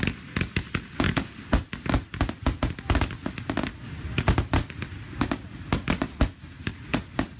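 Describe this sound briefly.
Fireworks display with aerial shells bursting.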